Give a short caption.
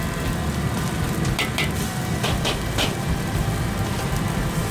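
Fried rice being stir-fried in a wok: a metal ladle clinks and scrapes against the wok at scattered moments over the steady low roar of the gas wok burner.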